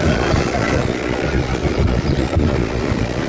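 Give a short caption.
Outdoor street ambience: a low, uneven rumble of road traffic and wind on the microphone.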